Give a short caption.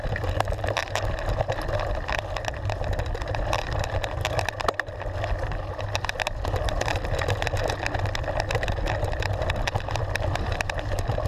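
Continuous riding noise of a mountain bike descending a gravel and dirt trail, picked up by a camera mounted on the bike: steady low rumble from the tyres rolling over loose stones and dirt, with a constant clatter of small knocks.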